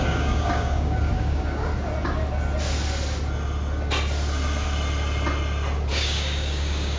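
Mizuma Railway 1000-series electric train slowing to a stop at a station platform, heard from inside the car: a steady low hum that eases off as it stops, with a few short hisses of air from the brakes.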